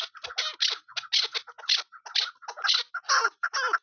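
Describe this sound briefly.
Chukar partridge calling.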